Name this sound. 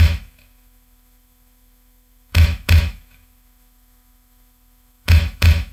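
heartbeat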